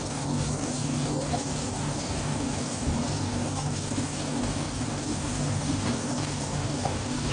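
Paneer slabs sizzling in oil in a grill pan over a low flame: a steady hiss with faint scattered crackles, over a low steady hum.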